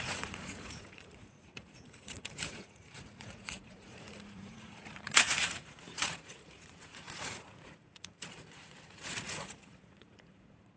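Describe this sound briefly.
Dry fallen leaves rustling and crackling in short, uneven scrapes as mushrooms are picked from the leaf litter.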